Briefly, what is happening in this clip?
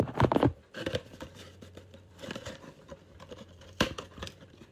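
Blu-ray collection packaging being unwrapped and handled: plastic wrap tearing and crinkling, with sharp clicks and taps, in irregular bursts.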